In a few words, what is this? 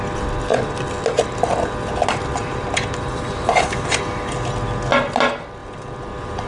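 spoon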